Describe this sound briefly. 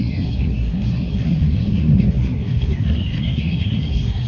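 Outdoor ambience.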